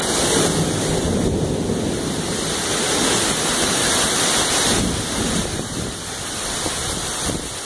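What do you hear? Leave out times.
Heavy rain and gusting wind of a thunderstorm, with wind buffeting the microphone; the loud noise swells and eases with the gusts.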